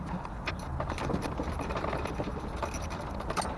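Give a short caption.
Irregular light metallic clicks and clinks of hand tools working on the underside of a car.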